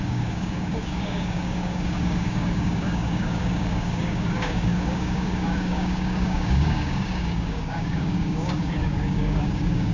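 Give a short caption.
Jeep Wrangler YJ engine running at a low idle and revving up in several surges as it crawls onto a crushed car.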